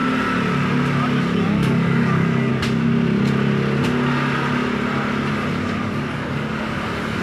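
A steady engine hum with a few light sharp clicks over it.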